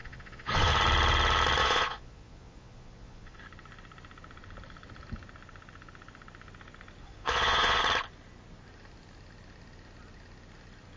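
AK-style airsoft rifle firing two full-auto bursts of rapid shots: one about a second and a half long starting about half a second in, and a shorter one about seven and a half seconds in.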